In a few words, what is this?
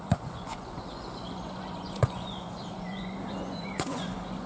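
volleyball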